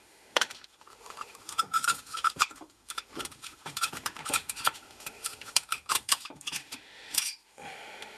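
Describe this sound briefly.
Worn brake pad being pried and worked out of a front disc-brake caliper bracket.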